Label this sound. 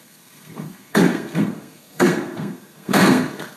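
toy car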